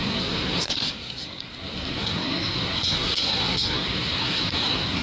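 Sharp little clicks and taps of a hex screwdriver and metal tray parts knocking together during assembly: a quick double click about half a second in, a few more in the middle, and one near the end, over a steady background hiss.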